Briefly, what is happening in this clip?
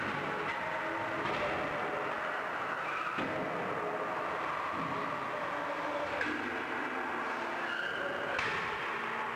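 Combat robots running.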